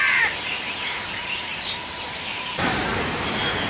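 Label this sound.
crow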